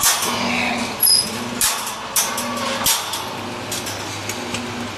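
Scattered sharp clicks and light knocks, about a dozen, over a faint low hum that comes and goes.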